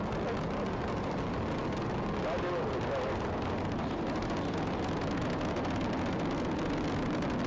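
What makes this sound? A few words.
rocket launch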